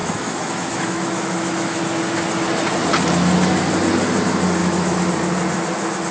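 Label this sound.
car engine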